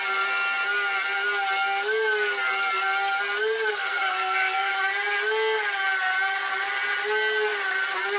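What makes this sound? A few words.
power tool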